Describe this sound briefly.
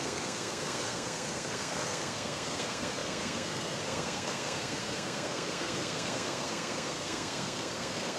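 Whitewater rapids rushing over rocks: a steady, loud wash of water noise that stays even throughout.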